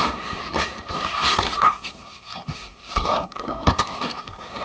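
Cardboard toy box and packaging being handled: irregular rustling, scraping and light knocks, with one sharp click about two seconds in.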